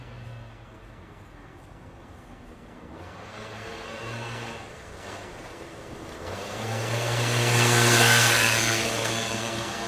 Ambient Ciutat Nit Plasa Mons